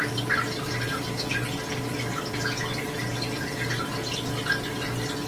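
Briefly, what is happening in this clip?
Aquarium water circulation: a light, continuous patter of small drips and bubbles over a steady low hum.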